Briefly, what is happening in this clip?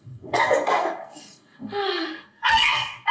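Women coughing in several separate fits.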